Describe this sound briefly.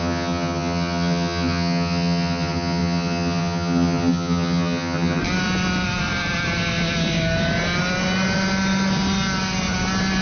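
Racing kart engine heard from on the kart, running at high revs along the straights.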